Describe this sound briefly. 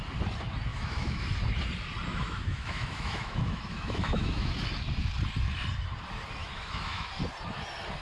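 Electric 1/10-scale RC buggies running on a dirt track under a steady low rumble, with a few light clicks.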